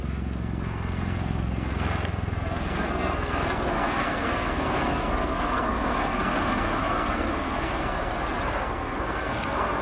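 Bell Boeing CV-22B Osprey tilt-rotor flying past with its nacelles tilted up: its two big proprotors and Rolls-Royce AE1107C turboshaft engines make a loud, rapidly pulsing rotor sound. A few engine tones fall in pitch at the start, and the rushing sound grows stronger from about one and a half seconds in.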